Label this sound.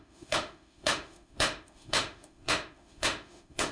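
hammer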